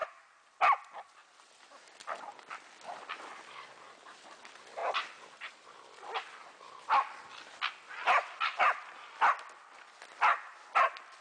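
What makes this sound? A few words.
dog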